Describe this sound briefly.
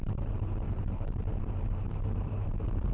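Steady in-cabin drone of a car driving at speed, a low engine hum under even road and tyre noise.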